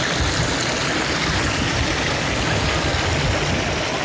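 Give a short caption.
Running water: a stream rushing steadily over rocks, a continuous even wash of sound.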